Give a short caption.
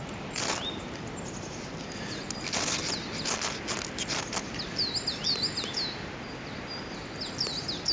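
Ferro rod scraped hard with a steel striker to throw sparks onto King Alfred's cake fungus that will not take a spark.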